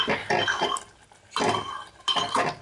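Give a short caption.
Steel spoon stirring thick pea-and-masala gravy in an aluminium cooking pot.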